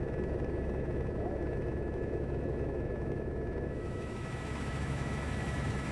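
Helicopter flying overhead: a steady, loud rotor and engine rumble with a faint high whine. About four seconds in the sound turns brighter, with more hiss.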